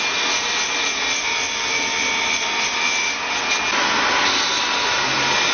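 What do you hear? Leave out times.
Electric drill spinning a rotary abrasive pad against the edges of a metal plate, deburring its rough-cut, razor-sharp edges.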